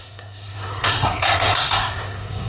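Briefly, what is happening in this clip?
Kitchen utensils clinking and knocking against dishes and a glass container.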